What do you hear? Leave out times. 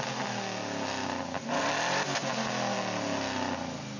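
Chevy 6.0 L LQ4 V8 exhaust through a Borla XR-1 straight-through perforated muffler, blipped in a quick series of free revs that rise and fall. It settles to idle.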